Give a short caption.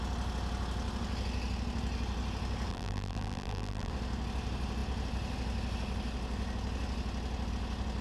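Off-road buggy engine idling steadily.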